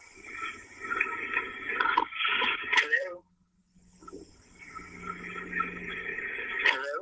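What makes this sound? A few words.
phone call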